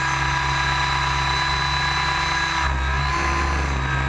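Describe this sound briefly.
Align T-Rex 700 RC helicopter in 3D flight, heard from a camera mounted on its frame: a loud, steady high whine from the drivetrain over a low rushing of rotor air.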